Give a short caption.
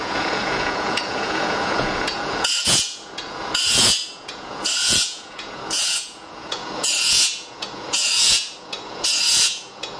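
Saw-sharpening machine running with a steady motor hum, its grinding wheel grinding the teeth of a clamped straight saw blade one by one: a few separate strokes early on.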